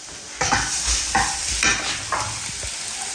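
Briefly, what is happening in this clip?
Chopped garlic and green chillies frying in oil in a stainless steel pan, sizzling, while a wooden spatula stirs and scrapes them around the pan.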